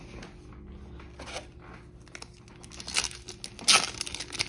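Foil Yu-Gi-Oh! booster pack wrapper being torn open by hand, with crinkling of the foil. It starts about three seconds in and is loudest near the end.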